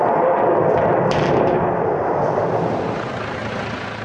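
Rocket motor of a launched missile: a steady rushing noise that slowly fades as the missile climbs away.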